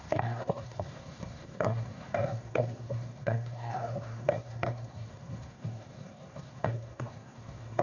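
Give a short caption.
Chopped onion, garlic and ginger sizzling in oil in a nonstick wok while a wooden spatula stirs them, scraping and knocking against the pan in irregular strokes.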